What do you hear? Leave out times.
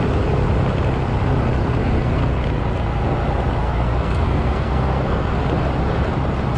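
Small Suzuki motorcycle engine running steadily at road speed, picked up by the onboard microphone along with a rush of wind.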